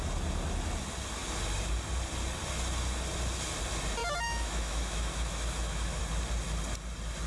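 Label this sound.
boat engine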